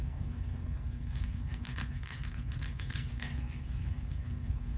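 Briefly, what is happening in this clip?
Long fingernails scratching through short hair on a scalp.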